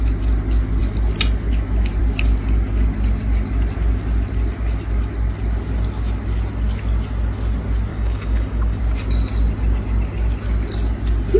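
Cats licking a lickable treat from a squeeze tube held in a hand: steady wet licking in an even rhythm of about three to four strokes a second. There is a brief squeak about eleven seconds in.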